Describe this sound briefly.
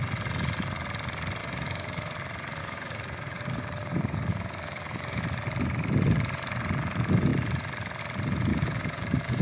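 An engine running steadily.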